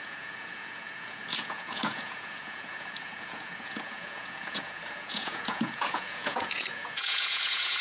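A few sharp clicks and taps as the leather boot and its small spring clamps are handled, coming thicker about five and a half seconds in. Then, about six and a half seconds in, a sewing machine starts running fast and steady, stitching the elastic side gusset into the boot's leather upper.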